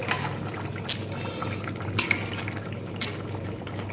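Watery fish curry with potato and brinjal boiling in a wok: a steady bubbling with a few brief, sharper pops.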